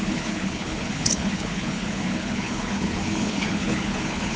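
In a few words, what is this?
tram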